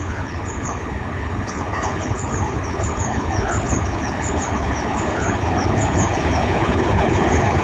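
Birds chirping in quick, high, repeated notes over the rumble of an approaching WAP-4 electric locomotive and its train, which grows steadily louder.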